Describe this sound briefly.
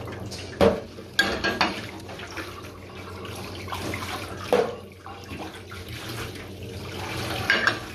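Kitchen tap running into a stainless steel sink as dishes are washed by hand.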